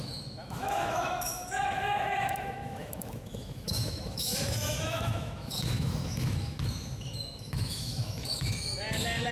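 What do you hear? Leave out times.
A basketball bouncing on a hardwood gym floor during live play, with repeated sharp thuds, over players' shouts and calls in a large indoor sports hall.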